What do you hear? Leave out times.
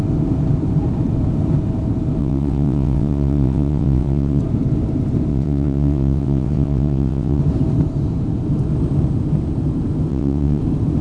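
Boeing 777 jet engines at takeoff power during the climb-out, a loud steady roar heard from inside the passenger cabin.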